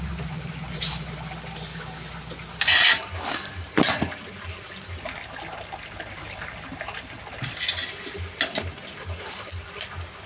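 Metal tongs clinking and scraping against a grill grate and a metal serving tray as grilled vegetables are lifted off and set down, with one sharp clink about four seconds in.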